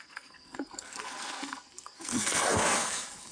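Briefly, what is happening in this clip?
Water being bailed by bucket out of a spring pit.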